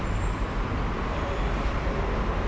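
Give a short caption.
Steady road traffic noise from cars and buses on a busy city street.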